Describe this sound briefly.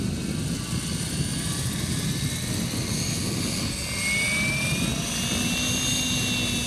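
Blade 700X electric RC helicopter's motor and main rotor spooling up.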